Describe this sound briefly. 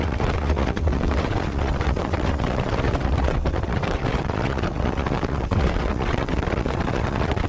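KTM 890 Adventure's parallel-twin engine running while riding, with heavy wind buffeting on the microphone.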